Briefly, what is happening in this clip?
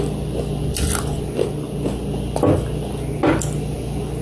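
Close-up mouth sounds of a person biting and chewing something crunchy.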